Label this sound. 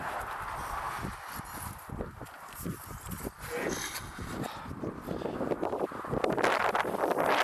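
wind noise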